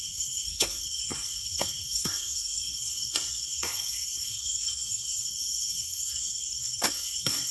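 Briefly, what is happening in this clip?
Horsebow shots.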